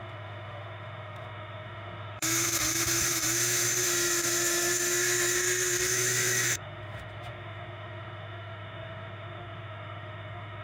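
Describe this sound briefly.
A few light clicks of whole spices dropping into the steel cup of a small electric spice grinder.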